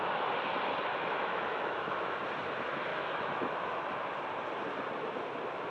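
Boeing 777-300ER's two GE90-115B turbofans at takeoff thrust during the takeoff roll: a steady rushing jet noise heard from behind the aircraft, slowly fading as it moves away down the runway.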